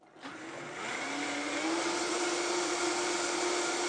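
High-speed countertop blender motor starting up about half a second in, pitch climbing as it spins up, then running steadily while it blends young coconut flesh with water into coconut milk.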